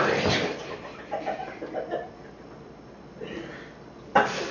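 Water poured from a glass splashing onto the face of a person lying on the floor, with spluttering and a short chuckle. A second sudden noisy burst comes near the end.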